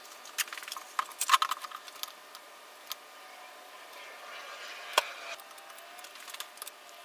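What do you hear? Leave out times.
Fast-forwarded workshop handling sounds of a carbon-fibre wet layup: many quick, scattered clicks, taps and knocks as jugs, cups, tools and fabric are picked up and set down, over a steady hiss.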